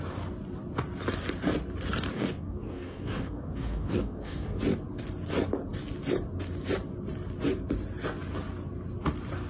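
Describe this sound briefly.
Thick slime being stretched and pulled by hand, giving off many small crackles and clicks at irregular intervals.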